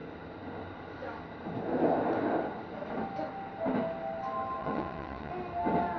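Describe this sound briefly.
Kintetsu 23000-series Ise-Shima Liner express running at speed, heard from the driver's cab: a steady rumble of wheels on rail with clacks as the wheels pass over rail joints.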